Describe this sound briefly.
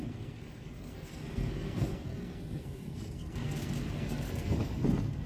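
Engine and road noise of a moving car heard from inside, a steady low rumble with a faint engine hum.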